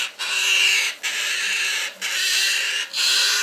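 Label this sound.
cockatoo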